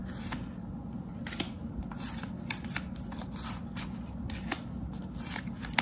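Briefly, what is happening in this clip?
Stack of cardboard G.I. Joe trading cards being handled and sorted by hand: cards sliding against one another in irregular soft swipes and light clicks.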